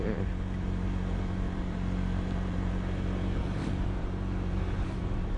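Motor scooter engine running steadily at cruising speed, heard from the rider's helmet camera with wind and road noise over it; vehicles pass going the other way.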